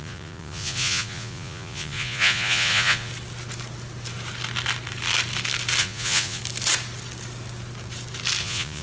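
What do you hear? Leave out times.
A soap-soaked kitchen scrub sponge being torn apart by hand, with irregular wet ripping and crackling and now and then a sharp snap as a piece gives way.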